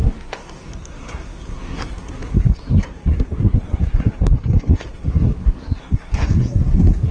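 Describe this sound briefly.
Mountain bike riding fast down a dirt singletrack, recorded from a helmet camera: wind buffeting the microphone, tyres on dirt and the bike rattling and knocking over bumps.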